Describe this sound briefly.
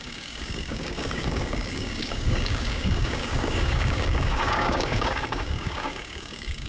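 Mountain bike ridden downhill over a rough trail: tyres rolling on dirt and rock, with the chain and frame clattering over bumps.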